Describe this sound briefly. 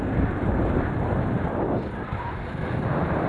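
Wind rushing over an action camera's microphone while skiing downhill, mixed with skis scraping and hissing over packed, groomed snow.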